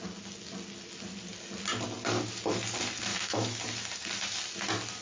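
Drumstick leaves and onions sizzling steadily as they are sautéed in oil in an aluminium kadai. From about two seconds in, a metal spatula stirs them, scraping and knocking against the pan several times.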